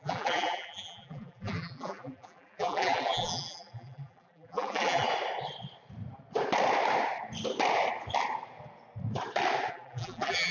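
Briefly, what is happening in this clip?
A squash rally.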